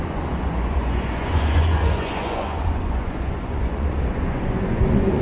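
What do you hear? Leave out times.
Road traffic on a city street: cars passing on the road alongside, rising and fading in several swells.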